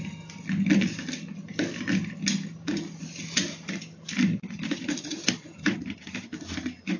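Hands squeezing and mixing wet whole-wheat flour into poori dough in a steel bowl: irregular soft squelches and sticky crackles, several a second.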